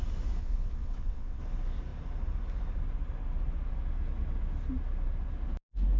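Freightliner Cascadia semi-truck's diesel engine running with a steady low rumble, heard from inside the cab. About five and a half seconds in, the sound cuts out for a moment and comes back as a louder, steadier low engine hum.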